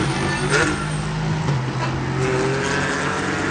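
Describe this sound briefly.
Race car engines at high revs going by one after another, each engine note dropping in pitch as it passes.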